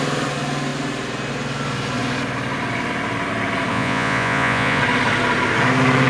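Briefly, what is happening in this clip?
Fiat 190F35 tipper truck's diesel engine working hard uphill as the truck approaches and passes close, a loud racket.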